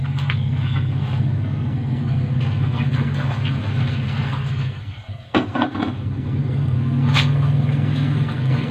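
A steady low motor-like hum, dipping briefly about halfway through. A few sharp clacks of kitchen items being handled follow soon after.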